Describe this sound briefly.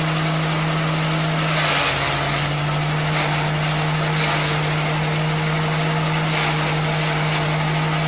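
Small gasoline engine driving a grass chopper, running steadily at high speed.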